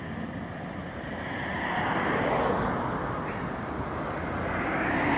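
Road traffic going by: two slow swells of passing-vehicle noise, about one and a half seconds in and again near the end.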